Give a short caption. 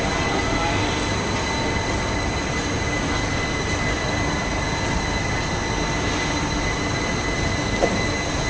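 Shramjeevi Express passenger train running on the track, a loud steady rumble of its wheels on the rails.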